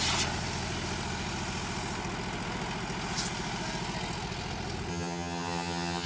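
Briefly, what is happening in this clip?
Mahindra 475 DI tractor's four-cylinder diesel engine running steadily while it drives an air compressor, with a steady hiss of compressed air blowing from the hose.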